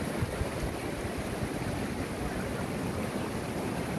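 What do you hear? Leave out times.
Rushing water of a fast, rocky mountain stream pouring over rapids, a steady, even rush.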